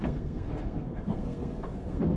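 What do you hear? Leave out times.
Wind and water lapping against a small boat's hull, with a few sharp knocks.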